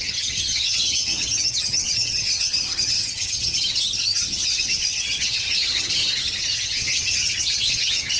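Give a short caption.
Many lovebirds chattering and chirping together without pause, a dense high-pitched twittering.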